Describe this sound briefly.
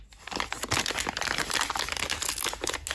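Plastic soap wrappers crinkling and tearing as they are pulled open and peeled off bars of soap, in bursts with short pauses between them. A few soft knocks come in between the bursts.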